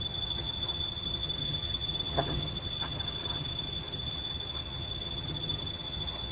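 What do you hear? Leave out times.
Night insect chorus: a steady, high-pitched shrilling on two constant pitches that never lets up. A few sharp clicks and knocks cut through it.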